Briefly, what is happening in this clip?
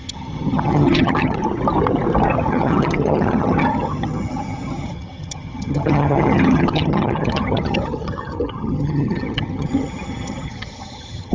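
Scuba diver's exhaled breath bubbling out of the regulator, heard underwater.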